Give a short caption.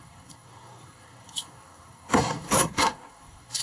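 Metal tubular track rails and plastic ties clicking and clacking against each other as a track section is handled.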